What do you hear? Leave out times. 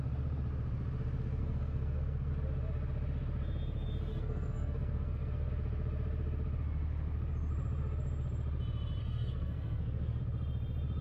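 Kawasaki Ninja 650's parallel-twin engine running steadily at an even, unchanging pitch, with no revving.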